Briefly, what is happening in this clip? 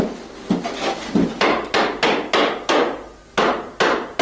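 Hammer blows on a wooden barrel being made by a cooper.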